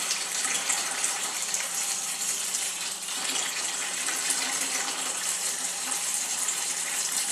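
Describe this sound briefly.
Aquarium water siphoned through a thin tube, pouring in a steady stream into a plastic bucket as it fills. A steady low hum runs underneath.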